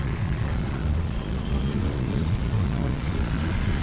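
Steady low rumble of idling truck and vehicle engines in street traffic, with faint voices in the background.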